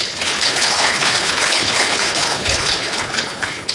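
An audience applauding: many dense, overlapping claps that die away near the end.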